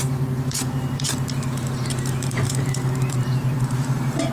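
A fire steel (ferro rod) scraped with a multitool's striker: three sharp rasping strikes in the first second and a half, then a few light clicks of metal handling, as the Vaseline-soaked cotton wool tinder catches. A steady low hum runs underneath.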